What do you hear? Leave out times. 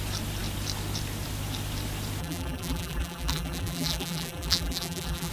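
Hedgehog eating from a tray of dry food.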